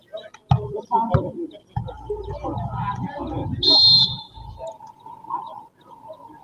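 Referee's whistle, one short trilling blast of about half a second, roughly three and a half seconds in, signalling the serve; faint crowd voices and scattered thumps around it.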